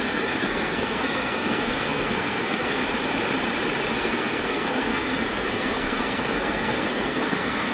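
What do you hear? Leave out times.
Shallow creek water pouring over a flat rock ledge in a small white-water cascade, a steady rush and splash that holds even throughout.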